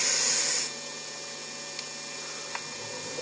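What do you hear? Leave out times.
Underwater sound of a scuba diver breathing through a regulator.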